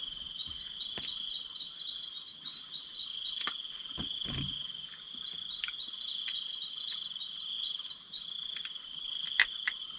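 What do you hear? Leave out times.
Night-time chorus of frogs and insects.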